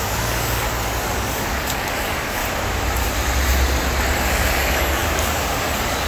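City street traffic: cars and engines going by on the avenue, a steady low rumble that swells about halfway through.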